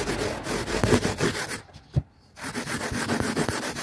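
A cloth rag rubbing dark furniture wax into rough pallet-wood boards in quick back-and-forth strokes. The rubbing pauses for under a second in the middle, with one short tap.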